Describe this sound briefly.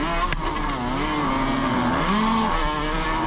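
Dirt bike engine on a motocross track, revving up and dropping back over and over as the rider accelerates, shifts and backs off through the turns. A steady low rumble of wind on the helmet-mounted microphone runs underneath.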